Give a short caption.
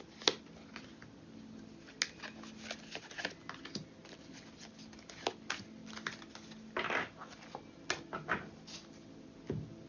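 Tarot cards handled on a tabletop as they are picked from the deck and laid out: a quiet run of irregular clicks and snaps.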